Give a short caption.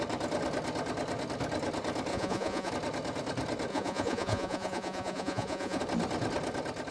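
Brother PE800 home embroidery machine stitching out a patch: a steady, rapid rattle of the needle going through the fabric over the hum of its motor and moving hoop.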